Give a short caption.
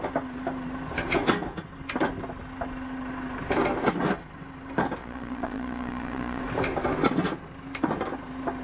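Massey Ferguson 375 tractor's diesel engine running steadily to power a tractor-mounted post banger.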